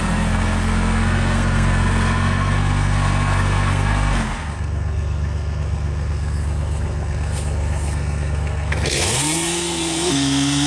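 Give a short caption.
Kubota compact tractor's diesel engine running steadily under light load, its sound shifting abruptly a few times.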